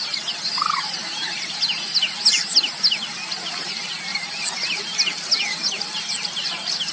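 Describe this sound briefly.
Chorus of many small birds chirping in quick, high-pitched notes, with a few lower single calls scattered through, over a steady low hum.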